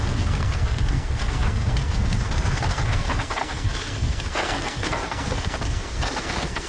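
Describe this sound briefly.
Mountain bike riding down a forest trail covered in dry leaves. Heavy wind rumble on the camera's microphone, with the tyres rushing and crunching through the leaves and frequent rattles and clicks from the bike over the bumps.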